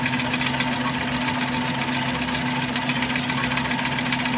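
Car engine idling steadily with a fast, even ticking.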